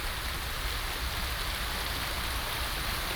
On the coast, The sound of the waves